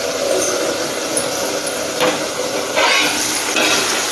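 Steel ladle stirring a thick curry in a metal pot, knocking and clinking against the pot four times in the second half, the third clink the loudest, over a faint steady sizzle from the simmering curry.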